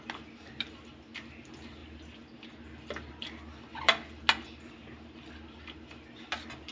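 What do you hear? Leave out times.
Steel spoon clinking and scraping against a stainless-steel bowl as a mash of roasted tomatoes is mixed.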